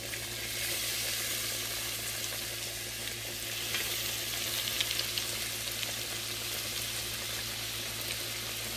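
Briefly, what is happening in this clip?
Hot Cheeto-crusted corn dogs deep-frying in hot oil in a stainless steel pot.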